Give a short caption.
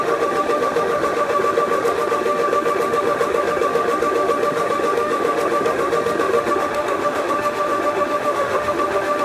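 Bernette B38 computerized sewing machine sewing an automatic buttonhole with its buttonhole foot. It runs at a steady speed: a continuous whine over rapid, even needle strokes.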